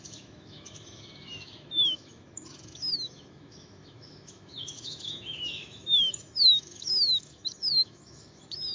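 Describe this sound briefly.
Caged paraguayito songbird singing.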